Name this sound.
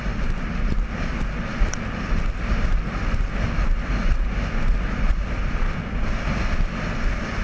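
wind noise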